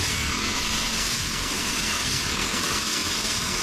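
Steady outdoor background noise with a low rumble underneath, a little louder about a second in.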